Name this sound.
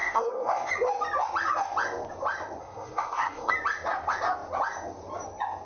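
dog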